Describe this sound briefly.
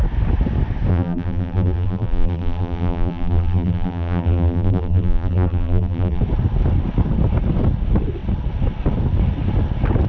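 Wind buffeting the microphone of a camera riding on a racing bicycle at speed, with a steady scatter of small knocks and rattles.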